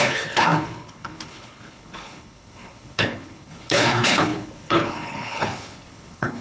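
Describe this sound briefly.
Lenco resistance spot welder firing a series of short welds through two overlapping steel sheets clamped between its copper electrode tongs.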